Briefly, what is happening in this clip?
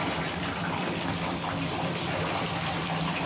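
Bathtub tap running full, water gushing steadily into a filling tub.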